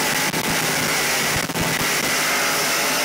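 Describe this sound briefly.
Two-wheel-drive pulling truck engines at full throttle dragging a weight-transfer sled, loud, with the engine pitch wavering up and down as the revs rise and fall under load.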